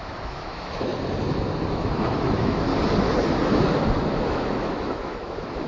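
Ocean surf washing in over shoreline rocks, swelling about a second in and easing off again near the end, with wind buffeting the microphone.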